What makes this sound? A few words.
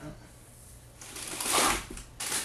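paper rustling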